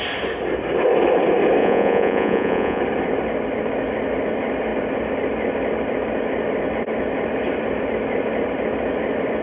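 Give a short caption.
Model diesel locomotive sound system on a Lionel EMD SW7.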